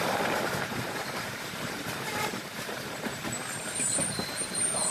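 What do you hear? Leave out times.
Passenger train running and slowing, heard from a carriage doorway.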